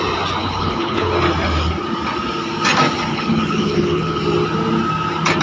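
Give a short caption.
Doosan DX140 wheeled excavator's diesel engine running under digging load, with a steady whine over the engine hum.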